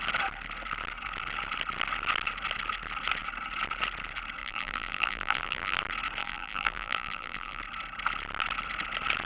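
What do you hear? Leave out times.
Trek X-Caliber mountain bike ridden along a rough forest dirt track, heard from a camera mounted on the bike: a steady running noise of tyres and drivetrain with many small rattles and clicks from the bumpy ground.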